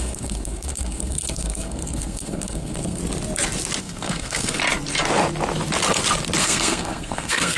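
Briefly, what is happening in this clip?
Small campfire of dry twigs and grass crackling as it catches and burns.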